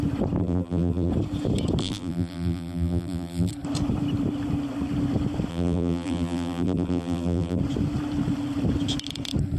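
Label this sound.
boat motor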